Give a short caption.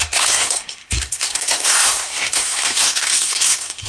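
Wooden rolling pin pressing and rolling granola bar mixture flat in a parchment-lined metal baking pan: repeated crunching and paper-crinkling strokes, with a few low knocks.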